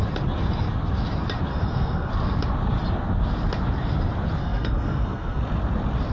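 Bicycle riding along a paved path: steady wind and rolling rumble on the bike's microphone, with a sharp click about once a second.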